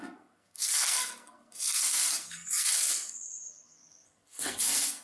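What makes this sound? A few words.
potting soil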